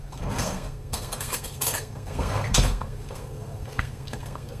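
Kitchen utensils and a container being handled: a series of short scrapes and clinks, loudest about two and three seconds in, with a single sharp tick near the end.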